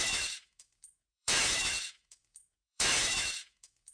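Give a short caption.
Glass shattering.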